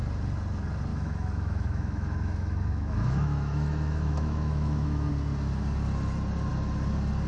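CF Moto ZForce 1000 side-by-side's V-twin engine running under way, heard from the cab. It revs up quickly about two and a half seconds in and then holds the higher engine speed.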